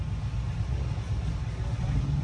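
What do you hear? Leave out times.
Motorcycle engines running with a deep, steady rumble.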